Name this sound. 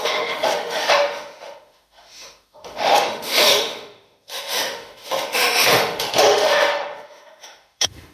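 tile cutter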